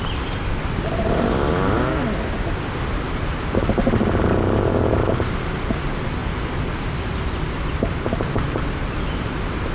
two trees, piramida - trees creak, may winds, walk around